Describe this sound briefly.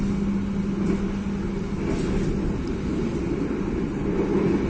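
Steady running vehicle noise: a constant low hum over a rumble.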